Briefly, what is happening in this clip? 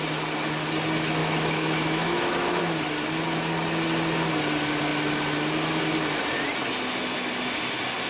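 Piper Pawnee's piston engine and propeller running in flight, heard from inside the cockpit under a steady rush of airflow.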